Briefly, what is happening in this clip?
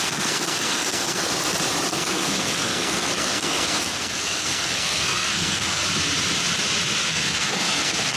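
N-gauge model trains, a Kintetsu 23000 series Ise-Shima Liner and an 80000 series Hinotori, running on canted plastic track.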